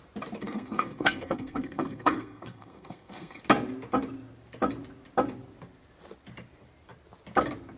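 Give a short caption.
A hand hoist clicking in spells as a buck deer is hauled up out of a steel cart, with short high squeaks mixed in.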